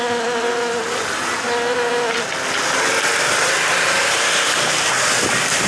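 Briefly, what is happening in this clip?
Vehicle engine running while driving over a rough, unpaved road.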